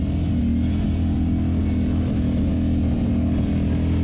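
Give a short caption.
An off-road vehicle's engine running hard at steady high revs in the sand dunes.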